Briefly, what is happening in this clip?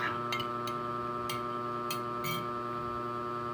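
Steady electrical hum.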